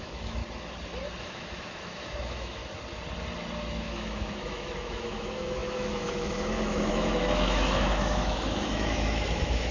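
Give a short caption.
Traffic on a wet street.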